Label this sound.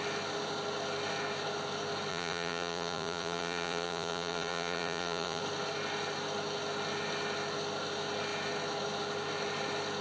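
hum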